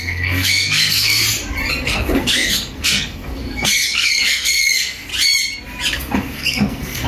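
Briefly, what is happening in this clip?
Parrots squawking: a dense run of short, harsh, rasping calls repeated one after another.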